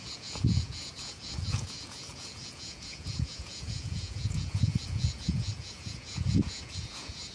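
Insects chirping steadily in a fast, even pulse, with scattered low bumps and rumbles; the loudest bump comes about six seconds in.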